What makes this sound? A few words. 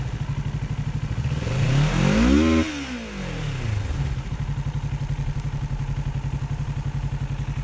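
motorcycle engine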